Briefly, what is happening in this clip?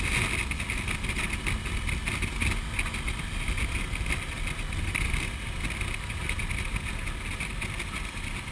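Steady wind rush and engine drone of a Suzuki V-Strom motorcycle cruising at road speed, heard from the bike itself.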